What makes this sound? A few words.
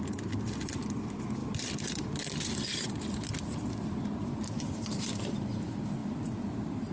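plastic bag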